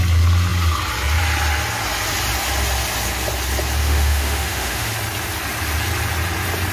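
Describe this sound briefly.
Raw chicken pieces hitting very hot lard in an aluminium pot and sizzling hard: the hiss starts suddenly and slowly dies down as the frying settles. An uneven low rumble runs underneath.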